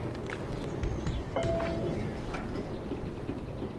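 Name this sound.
cordless drill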